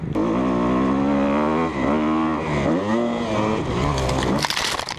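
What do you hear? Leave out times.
Dirt bike engine revving, its pitch rising and falling several times as the rider works the throttle.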